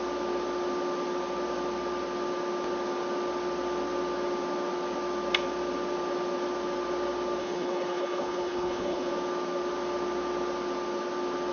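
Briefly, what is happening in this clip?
A faint steady hum made of a few held tones over a soft hiss.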